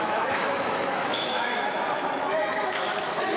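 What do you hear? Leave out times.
Pickup basketball game in a gym: a basketball bouncing on the court and players calling out over one another.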